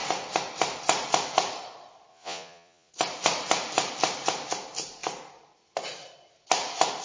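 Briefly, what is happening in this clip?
Chef's knife chopping small red onions on a plastic cutting board.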